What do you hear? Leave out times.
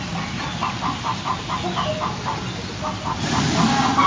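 Birds calling in the background.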